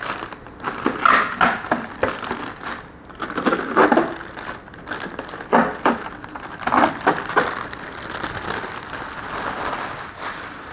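Clear plastic wrapping crinkling and rustling as it is handled and pulled off an espresso machine, with irregular sharp crackles and a few knocks, the loudest about a second in. Over the last few seconds it settles into a softer, steady rustle.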